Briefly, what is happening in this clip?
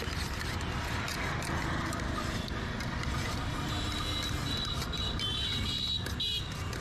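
Steady road-traffic rumble with a metal spoon clicking and scraping inside a steel tin as cut fruit is tossed.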